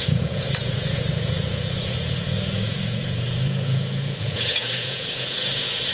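Marinated chicken sizzling on the hot grill plate of a Coleman 4-in-1 propane cooking system as it is laid on with a fork. A low rumble fades about four and a half seconds in, just as the sizzle turns into a loud, steady hiss.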